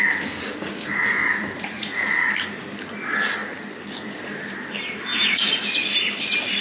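Close-up eating sounds: fingers mixing and squishing rice with curry on a plate, and chewing with wet mouth clicks. A bird chirps repeatedly in the background, short calls about once a second at first, then quicker, higher chirps in the second half.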